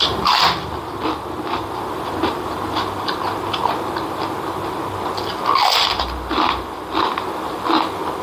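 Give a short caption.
Close-miked eating: wet chewing and mouth noises, broken by a handful of loud, sharp crunches of biting into a crisp fried cracker.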